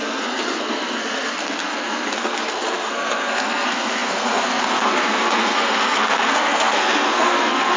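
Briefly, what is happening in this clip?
OO-gauge model train running on the layout's track: a steady rolling rattle full of small clicks as the wheels pass rail joints and pointwork.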